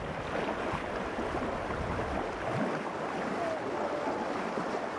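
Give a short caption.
Shallow mountain river rushing steadily over gravel and stones.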